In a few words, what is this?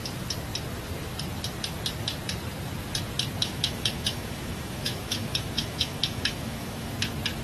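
hand tool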